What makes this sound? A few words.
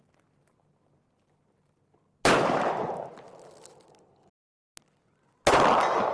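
revolver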